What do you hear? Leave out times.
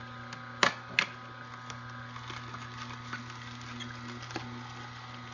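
Horizontal slow (masticating) juicer's motor running with a steady hum.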